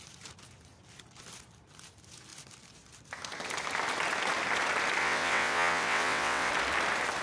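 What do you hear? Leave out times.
Clear plastic bag crinkling and rustling as aloe vera gel is squeezed and kneaded inside it.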